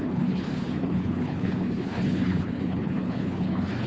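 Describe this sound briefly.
Water bus under way: a steady low engine hum, with water rushing past the hull and wind buffeting the microphone.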